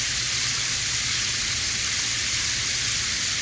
Sound effects > Objects / House appliances
WATRSpray-Samsung Galaxy Smartphone, MCU Hose, On Water Nicholas Judy TDC
A water hose spraying on water.
hose, Phone-recording, spray, water